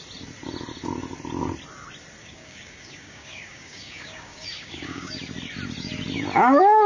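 Hyenas fighting: near the end one gives a loud call lasting about a second that rises and then falls in pitch, cut by a brief break. Birds chirp faintly in the background.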